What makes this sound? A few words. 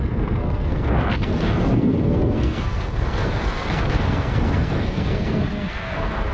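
wind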